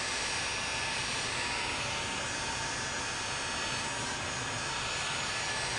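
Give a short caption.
Electric heat gun blowing a steady rush of hot air with a faint constant whine, held over a crack in a polyethylene kayak hull to soften the plastic for welding.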